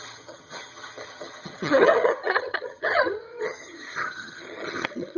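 Tissue paper crinkling and rustling as a kitten moves underneath it, joined about one and a half seconds in by a person's laughter in quick repeated bursts, which comes again near the end.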